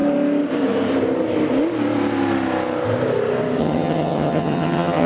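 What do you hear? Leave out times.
Holden HQ Monaro V8 rally car driven hard past in several passes, its engine note climbing and dropping as it accelerates and shifts.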